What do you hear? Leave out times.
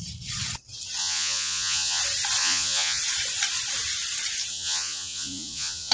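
Fruit batter sizzling as it is spooned into a little hot oil in a steel wok.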